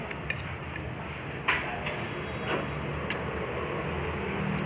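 Metal spoon and chopsticks clinking against a plate and soup bowl while eating: a few sharp clinks, the loudest a little under two seconds in, over a steady low background hum.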